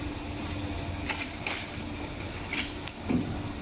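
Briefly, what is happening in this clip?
A vehicle engine idles with a steady hum. A metal stretcher trolley clatters and knocks a few times as it is pushed into the back of a funeral vehicle.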